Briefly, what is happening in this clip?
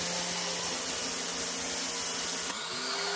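Pressure washer running, its motor and pump humming steadily under the hiss of the water jet hitting the tractor.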